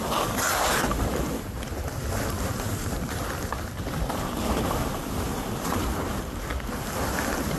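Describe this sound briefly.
Skis hissing and scraping through fresh powder while wind buffets the microphone, with two brief louder rushes.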